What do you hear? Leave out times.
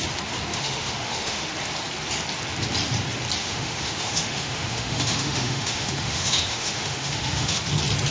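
Rain falling on a flat concrete rooftop, a steady dense patter of drops, with low rumbles swelling now and then.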